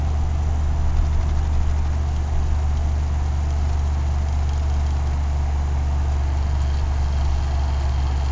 reel to reel tape machine start stop rewind with spinout flappy
flappy, tape, spinout, rewind, reel, stop, machine, start